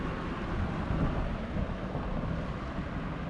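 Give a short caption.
Wind buffeting the microphone in uneven gusts.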